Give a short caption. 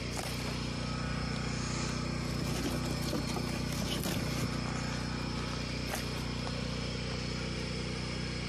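Portable generator running with a steady low hum. Over it come scattered sharp cracks and knocks of dry sticks being snapped and dropped onto a fire pit.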